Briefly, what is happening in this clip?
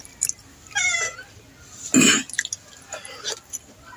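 Close-up chewing of fried gobi manchurian: irregular crunching and wet mouth sounds.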